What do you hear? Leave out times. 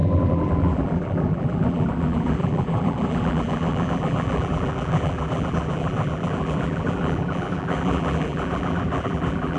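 Cold start of a pickup truck engine that has sat for two days in below-zero cold.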